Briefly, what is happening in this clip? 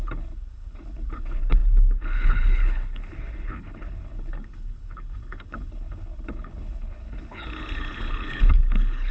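Water rushing and splashing along the hulls of a Mini40 model trimaran under sail, with wind rumbling on the onboard camera.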